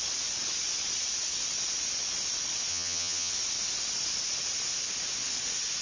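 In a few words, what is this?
pressure cooker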